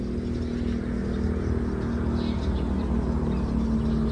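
A motor vehicle's engine running steadily, a low hum that slowly grows louder.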